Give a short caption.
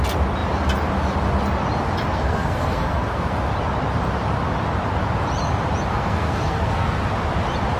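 Steady low drone of a machine running, even throughout.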